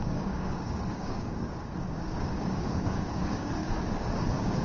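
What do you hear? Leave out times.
Wind rushing over the microphone of a Honda Africa Twin 1000cc parallel-twin motorcycle riding along, with the engine and tyres running underneath.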